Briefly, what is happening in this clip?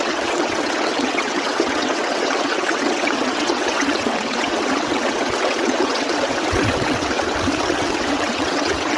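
A brook flowing: a steady, even rush of running water.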